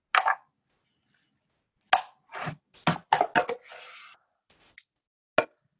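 A kitchen utensil tapping and knocking irregularly against a terracotta baking dish while a layer of pumpkin kibbeh mixture is spread and smoothed in it. There is a brief scrape about three and a half seconds in.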